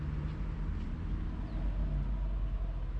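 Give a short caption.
Outdoor street background noise: a steady low rumble with an even hiss above it and no distinct events.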